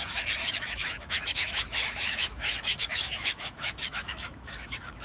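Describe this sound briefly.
A flock of black-headed gulls calling over one another in a steady din of harsh cries and squawks while being fed.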